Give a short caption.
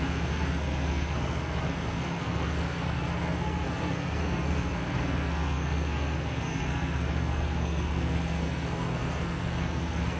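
Large Komatsu hydraulic mining excavator's diesel engines running under load: a steady, loud, deep drone.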